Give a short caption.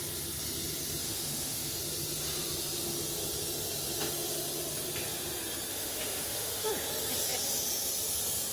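Steady rushing hiss of air with a low hum at an airliner's boarding door, typical of the aircraft's air-conditioning and ground air supply running during boarding.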